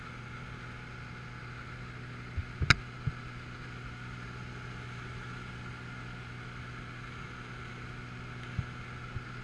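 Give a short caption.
Light aircraft's engine and propeller droning steadily inside the cabin during the climb, with a few short knocks.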